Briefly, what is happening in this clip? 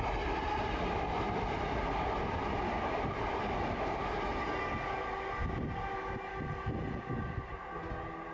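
Electrostar electric multiple unit moving through the station.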